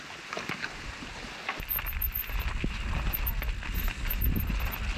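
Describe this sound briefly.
Mountain bike descending a rocky, loose-gravel trail, heard from the rider's helmet: tyres running over stones and the bike rattling and knocking over rocks, with wind buffeting the microphone.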